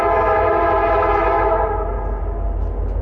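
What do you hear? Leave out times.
Diesel freight locomotive's multi-chime air horn.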